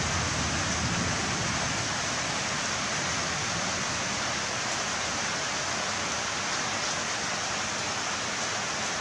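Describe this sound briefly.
Heavy rain falling steadily, a continuous even hiss of downpour.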